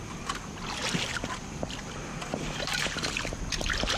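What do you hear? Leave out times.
Footsteps crunching and shifting on loose river cobbles at the water's edge, with stones clicking and scraping together in irregular bursts and some light splashing in the shallows, over a steady low rumble.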